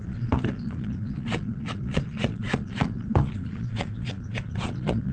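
Foam ink blending tool dabbing and brushing ink onto the edges of a paper envelope: a run of short, soft taps and scuffs, about three or four a second.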